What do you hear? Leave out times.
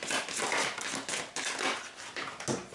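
A deck of tarot cards being shuffled by hand.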